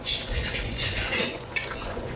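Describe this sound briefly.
Wooden spoon stirring pork in an aluminium pot, scraping and knocking against the pot's sides and bottom in scattered irregular strokes.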